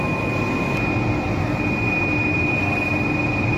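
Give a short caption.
Richpeace automatic single-ply cutting machine running: a steady mechanical whirr with a constant high whine, punctuated by frequent, irregular sharp clicks.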